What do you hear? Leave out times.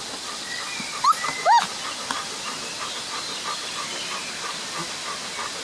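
Three-week-old Beauceron puppies whimpering in short, high squeaks.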